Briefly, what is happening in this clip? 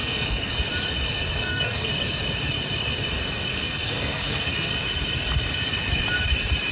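A steady chorus of crickets and other night insects chirping.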